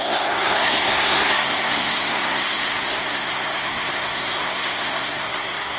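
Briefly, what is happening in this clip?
Sugar syrup caramelizing in a small enamel saucepan on a gas burner, with a few sharp clicks and knocks as the pan is handled.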